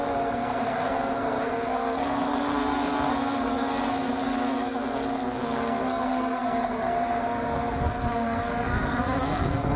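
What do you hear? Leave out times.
MJX Bugs 3 quadcopter's brushless motors and propellers buzzing continuously in flight, heard from a camera on board the drone, the pitch wavering up and down as the throttle changes. Wind rushes over the microphone underneath.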